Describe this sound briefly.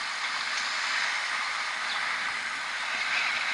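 Steady hiss of tyre and wind noise from a mountain bike rolling along a stone-paved street, growing slightly louder.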